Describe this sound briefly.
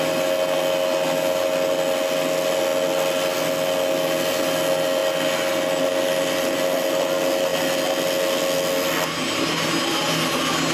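AC TIG welding arc on aluminum from a Miller Dynasty inverter welder, giving a steady, even buzz that holds without a break.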